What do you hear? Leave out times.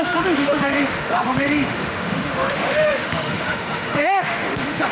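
Players' voices calling and shouting across a small-sided football pitch, with now and then the sharp thud of the ball being kicked.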